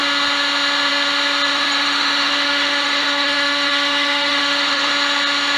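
Electric heat gun running steadily: an even motor hum over the rush of blown air, as it shrinks heat-shrink tubing onto a soldered crimp connector.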